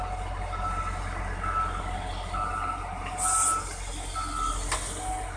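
Volvo wheel loader's reversing alarm beeping about once a second while the machine backs up, over the steady low running of its engine. A short hiss comes about three and a half seconds in, and the beeping stops near the end.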